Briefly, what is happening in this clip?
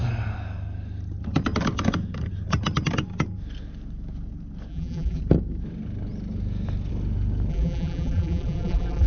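A sailboat's Westerbeke diesel engine idles steadily.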